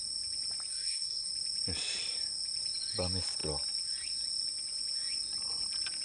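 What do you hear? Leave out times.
Crickets and other night insects trilling in a steady high chorus.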